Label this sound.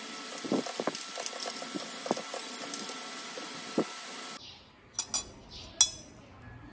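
keyboard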